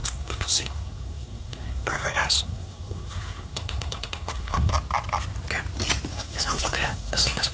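Fingertips and nails tapping and clicking on a hard plastic device casing close to the microphone, in irregular taps with a quick run of clicks about halfway through.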